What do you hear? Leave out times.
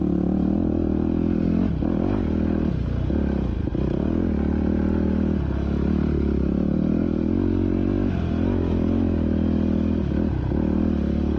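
Off-road dirt bike engine running hard on a hare scrambles course, revs rising and falling with the throttle, along with the bike's rattle.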